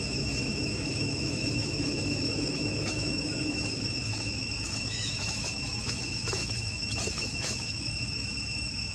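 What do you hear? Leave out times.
Steady, high-pitched insect chorus holding unchanging tones, over a low rumble.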